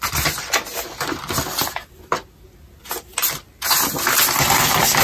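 Sheets of printed paper rustling as they are handled and leafed through, in two spells with a short pause between, the second louder.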